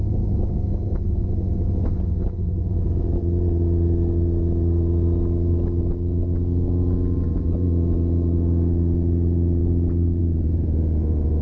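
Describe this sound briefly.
Honda CBX750 cafe racer's inline-four engine running at a steady cruise, heard from the rider's seat.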